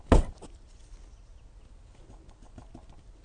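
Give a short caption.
Paintbrush strokes scrubbing oil paint onto canvas in short scratchy passes.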